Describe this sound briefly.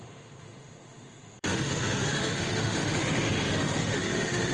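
Steady rushing noise of a river in flood, mixed with traffic rumble on the bridge.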